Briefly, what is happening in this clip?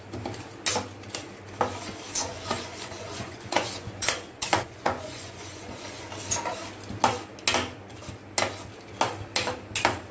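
Perforated steel spatula stirring jaggery lumps in water in a steel kadai, scraping the pan and knocking against it in irregular metallic clicks, as the jaggery dissolves.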